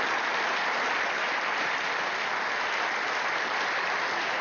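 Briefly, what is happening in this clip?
Audience applauding steadily.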